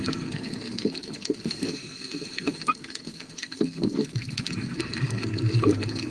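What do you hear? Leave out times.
Underwater sound of scuba divers breathing out through their regulators.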